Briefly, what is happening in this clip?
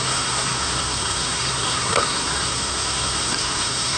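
Kayak being paddled on calm water: quiet paddling over a steady low hum.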